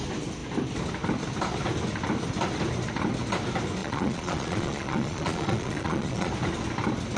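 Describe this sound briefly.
XIESHUN XS-1450 folder gluer running, its belts, rollers and folding sections carrying corrugated board blanks through with a dense, steady mechanical clatter.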